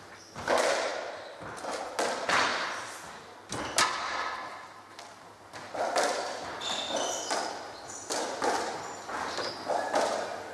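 Racketball rally on a squash court: the ball is struck by rackets and smacks off the walls, sharp thuds about once a second that echo around the court. Short high squeaks of shoes on the wooden floor come in the second half.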